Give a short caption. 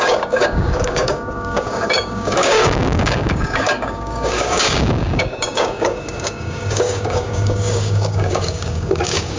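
Clinks and knocks of steel stock being handled and set in the saw.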